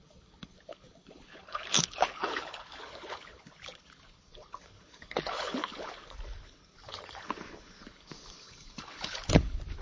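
Water splashing and sloshing as a big blue catfish thrashes at the surface on a tight line, in irregular bursts, with a louder, heavier burst of splashing near the end.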